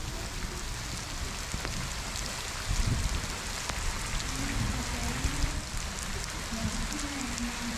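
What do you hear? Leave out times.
Heavy rain falling steadily on the ground and roofs.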